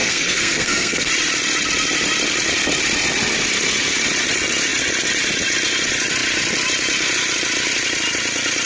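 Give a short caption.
Small two-stroke brush-cutter engine (Mitsubishi T140) driving a bicycle.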